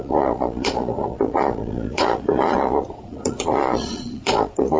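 Scattered computer mouse clicks at irregular intervals, with faint rubbing and handling noise between them.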